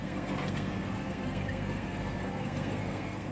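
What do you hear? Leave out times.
Skid steer engine running steadily as the machine works a fork-mounted rake over soil and brush, with a few sharp knocks and clacks from the attachment and sticks.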